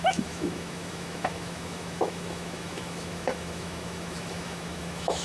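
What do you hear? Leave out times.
A young kitten gives one short, high-pitched mew that falls in pitch.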